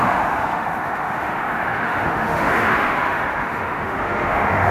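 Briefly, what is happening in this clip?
Highway traffic passing close by.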